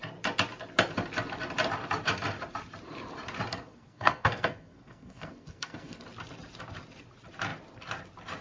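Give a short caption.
Screwdriver backing out the CPU heat sink screws of a Dell OptiPlex 5050 small-form-factor desktop.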